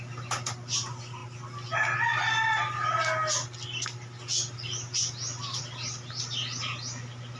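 A rooster crows once, about one and a half seconds in: a drawn-out call that falls in pitch at the end. Short, high chirps are scattered throughout over a steady low hum.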